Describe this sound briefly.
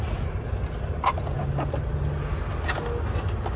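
Scattered sharp clicks and knocks of plastic trim, connectors and hand tools being handled while a car interior is taken apart, over a steady low hum.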